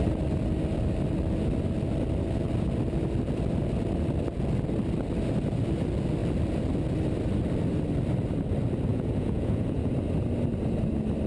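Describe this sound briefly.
Yamaha XJ6's inline-four engine running under way, its pitch holding, sliding down.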